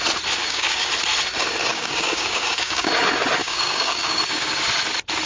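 Cordless drill spinning a wire brush against the rusty steel fender-flare brackets, scouring the rust off with a steady harsh scrubbing that breaks off for an instant about two thirds of the way through.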